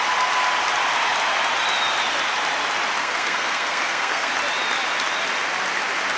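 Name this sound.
applause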